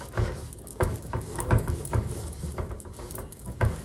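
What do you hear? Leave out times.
Towel scrubbing and wiping the metal back panel of a toaster oven.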